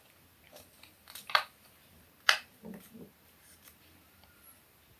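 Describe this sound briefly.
Paper being folded and creased by hand: faint, scattered crinkles and rustles.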